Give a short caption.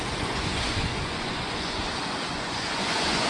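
Surf breaking and washing up the beach, with wind buffeting the microphone.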